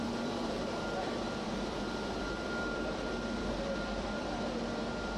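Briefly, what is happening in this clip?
In-line production printing system, an InfoPrint 4100 continuous-forms laser printer feeding Lasermax paper handlers and an IBIS Smartbinder SB2 booklet maker, running with a steady dense machine noise. A steady low hum and a steady high whine run through it.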